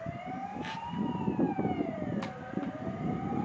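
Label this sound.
siren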